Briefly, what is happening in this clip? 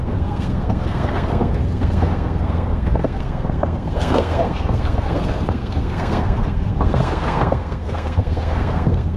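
Small inflatable boat under way at sea: a steady low motor hum under wind buffeting the microphone and water slapping against the hull.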